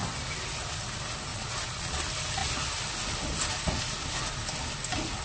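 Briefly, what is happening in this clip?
Sausage and mixed vegetables sizzling steadily in a wok on a gas flame as they are stir-fried.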